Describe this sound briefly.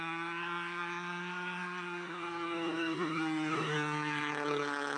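Motor vehicle engine running under steady load.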